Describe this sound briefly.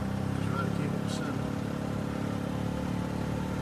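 Golf cart engine running steadily under the load of a towed sprayer.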